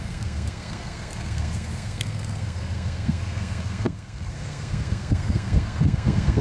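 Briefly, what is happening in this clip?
T-34-85 tank's V-2 V12 diesel engine running as the tank drives and turns on grass, a steady deep drone with louder surges now and then.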